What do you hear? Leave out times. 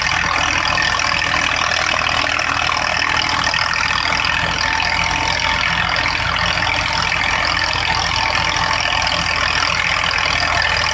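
Tractor's diesel engine running steadily under load, powering a wheat thresher that runs continuously as wheat is fed into it; the machine's dense steady noise with humming tones sits over the low engine drone.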